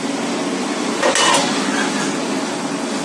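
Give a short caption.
A nonstick frying pan knocking and clanking against the metal pan support of a portable gas stove as it is lifted and tilted to swirl oil around.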